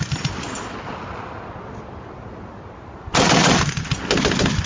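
Bursts of fire from an M2 .50-calibre heavy machine gun: one burst ends just after the start and another comes about three seconds in. Each is loud, with echoing after it.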